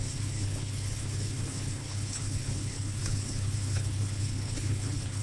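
Steady low hum with a constant hiss, and a few faint clicks of eating.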